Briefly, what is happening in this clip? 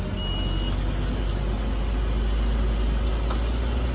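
London bus's diesel engine and drivetrain heard from inside the passenger cabin as the bus drives in traffic.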